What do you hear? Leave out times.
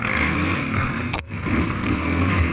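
Racing quad ATV engine revving up and down through the gears, the pitch rising and falling over and over, with scraping and clattering and a few sharp knocks along the way.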